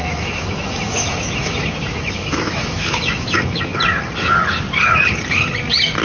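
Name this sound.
bird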